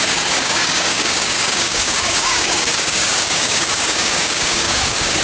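Shallow mountain stream rushing steadily over stones.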